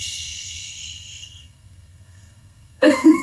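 A woman hushing, a single soft 'shhh' lasting about a second and a half, followed by near silence and a short burst of her voice near the end.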